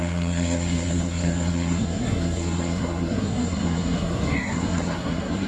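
Eurocopter Tiger HAD attack helicopter in flight overhead: a steady drone of its main rotor and twin turboshaft engines, with a thin, steady high whine above it.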